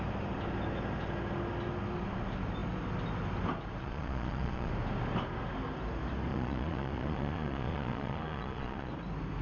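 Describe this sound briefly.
Heavy diesel engines of a bulldozer and dump trucks running steadily at work.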